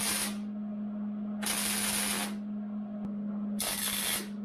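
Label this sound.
MIG welder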